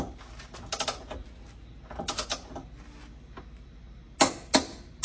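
Torque wrench on an 18 mm hitch nut, ratcheting in short runs of quick clicks, then four sharper single clicks near the end as the wrench reaches its set torque of 86 foot-pounds.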